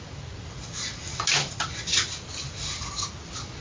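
A sharp tap about one and a half seconds in, then a few soft scrapes and rubs: a plastic paint cup and plastic spoon being handled.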